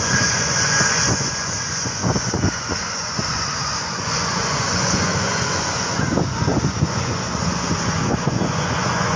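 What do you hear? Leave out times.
Citilink Airbus A320's twin jet engines running as the airliner moves along the runway before takeoff.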